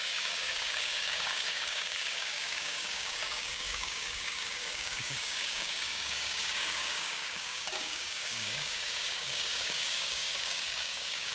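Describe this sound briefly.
Whole fish deep-frying in hot oil in a wok: a steady, dense sizzle.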